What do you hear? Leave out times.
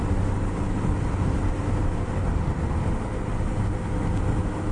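1978 Kawasaki KZ1000's air-cooled inline-four running under way, with heavy wind rush over the microphone.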